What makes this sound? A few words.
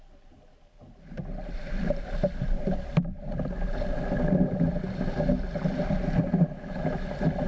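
water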